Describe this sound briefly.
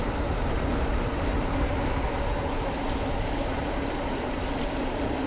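Motorcycle engine running steadily under way, with heavy wind and road rumble on the microphone.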